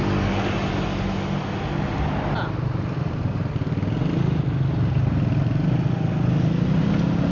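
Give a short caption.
Small pickup truck engines running as loaded trucks drive slowly past, the engine note stepping up and down, with voices in the background.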